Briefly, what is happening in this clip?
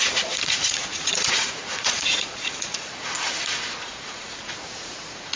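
Plastic clicks and clatter of a K'nex coaster car and track parts being handled, in two irregular runs with a short pause between them.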